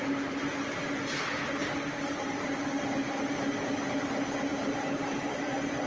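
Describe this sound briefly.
Steel rolling mill machinery running: a steady mechanical hum with rattling noise.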